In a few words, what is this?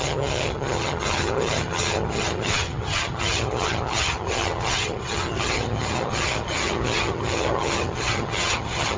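wood rasp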